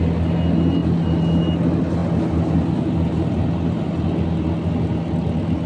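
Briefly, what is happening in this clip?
Mahindra Yuvo 575 DI tractor's four-cylinder diesel engine running under load as the mud-caked four-wheel-drive tractor struggles through deep paddy-field mud.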